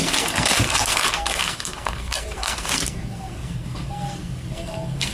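Baking parchment paper crinkling and crackling as it is handled under rolled-out dough, for about three seconds and again briefly near the end.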